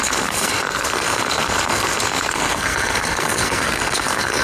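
Steady rain pattering close by on an umbrella, a dense, even crackle of drops.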